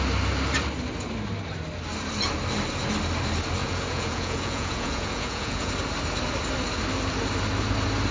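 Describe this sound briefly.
Diesel bus engine running with road and wind noise, heard from inside the cab at highway speed, with a few short sharp knocks from the bus body.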